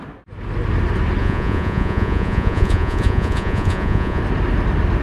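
Diesel locomotive hauling a rake of coaches, a steady low engine drone with a few faint high clicks about two and a half seconds in. The sound drops out briefly near the start.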